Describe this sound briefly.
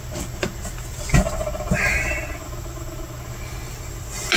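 Mostly quiet room tone with a few faint, scattered clicks and short rustles of small metal parts and tools being handled by hand.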